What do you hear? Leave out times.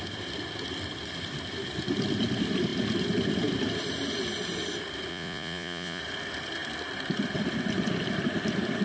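A scuba diver breathing through a regulator underwater.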